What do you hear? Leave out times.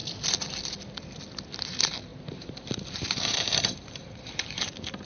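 A tortoise biting and chewing a ripe strawberry: small wet bites and tearing clicks in irregular bursts.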